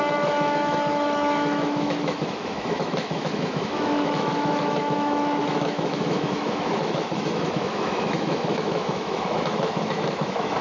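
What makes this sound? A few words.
train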